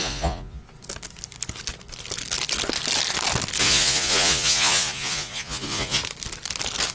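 Plastic shrink-wrap crinkling and tearing as it is peeled off a CD case: a few scattered crackles at first, then a dense, continuous crackling from about two seconds in until shortly before the end.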